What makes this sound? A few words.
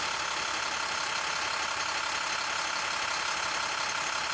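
machine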